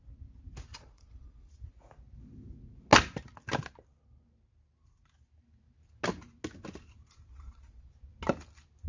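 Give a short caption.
A 1.4 kg Swedish Hults Bruk axe splitting firewood on a chopping block.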